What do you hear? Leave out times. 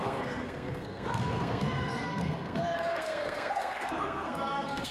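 Live basketball game in a gym: a basketball dribbled on the hardwood court, short squeaks from players' shoes and chatter and shouts from players and spectators.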